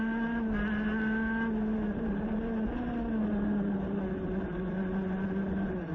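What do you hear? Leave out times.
Onboard sound of a high-revving racing engine at full throttle.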